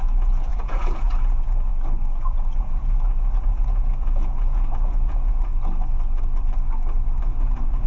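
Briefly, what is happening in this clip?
Fishing boat's engine idling with a steady low drone.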